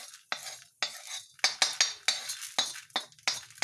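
Metal clinking and scraping on a steel plate as roasted chana dal, urad dal and dried red chillies are moved about on it: about ten sharp strokes at an uneven pace.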